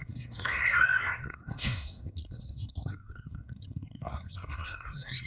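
Birds calling: a run of quick arching calls at the start, then scattered high thin chirps near the end. A short loud burst of noise comes about one and a half seconds in, over a low rumble throughout.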